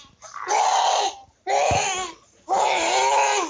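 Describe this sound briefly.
A child's loud, drawn-out wordless cries in about six bursts with short breaths between.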